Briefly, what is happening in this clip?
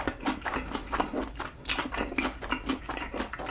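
Close-miked chewing and crunching of a crispy Cheetos-coated cheese stick and fried chicken.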